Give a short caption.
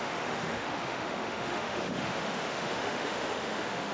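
North Sea waves breaking and surging over groynes and against a sea wall: a steady, unbroken wash of surf, with wind buffeting the microphone.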